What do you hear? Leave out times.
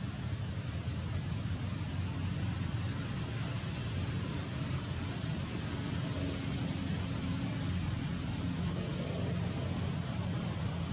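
Steady outdoor background noise: a low rumble with an even hiss over it. No monkey calls stand out.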